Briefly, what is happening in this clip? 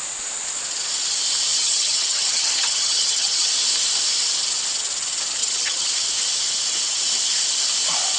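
Western diamondback rattlesnake rattling.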